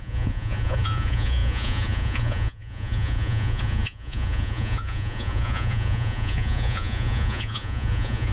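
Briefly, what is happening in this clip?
A metal spoon clinks against a ceramic mug of soup while the soup is spooned up and sipped, over a steady low hum.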